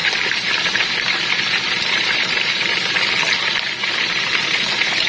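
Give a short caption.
Pandan-leaf-wrapped chicken pieces deep-frying in hot oil in a steel pot, giving a steady, dense sizzle full of fine crackles.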